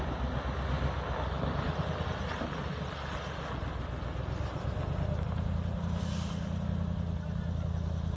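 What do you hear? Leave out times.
Heavy diesel dump truck loaded with rocks running and pulling away, its engine a steady low hum under an even rush of noise.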